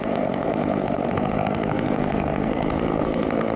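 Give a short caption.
Stihl top-handle chainsaw's small two-stroke engine coming off full throttle.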